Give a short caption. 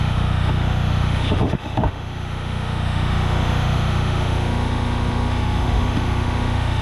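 A small engine running steadily.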